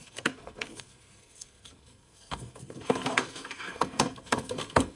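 Plastic wiring-harness plugs on a coffee machine's control board being pulled and pushed back in by a gloved hand. A few sharp clicks come first, then a busier run of clicks and rustling of wires and plastic from about halfway through.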